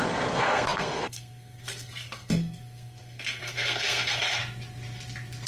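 Loud, noisy audio that cuts off abruptly about a second in, then a person drinking from a bottle: a few short gulps and breaths over a steady electrical hum.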